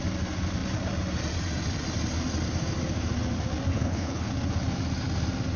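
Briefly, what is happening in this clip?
Remote-control toy dump truck's engine sound, a steady low truck-engine hum.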